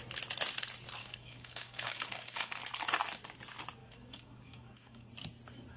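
Foil Yu-Gi-Oh booster pack crinkling as it is torn open by hand. About three and a half seconds in, the crinkling gives way to fainter, scattered light clicks.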